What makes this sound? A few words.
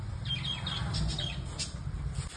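cat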